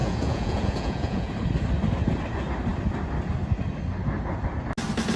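Freight train of tank cars rolling past with a steady low rumble of wheels on rail. Near the end the sound cuts off abruptly and a louder, different sound begins.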